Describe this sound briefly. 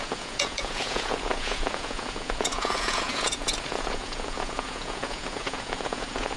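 Steady rain falling.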